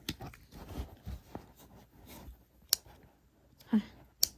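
Hands fitting small plastic GoPro camera accessory parts together: rustling and dull knocks of handling, with a few sharp clicks.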